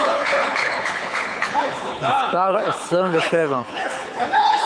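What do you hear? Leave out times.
A handball bouncing and slapping on the wooden court floor again and again, under near-constant shouting from players and spectators in a large hall.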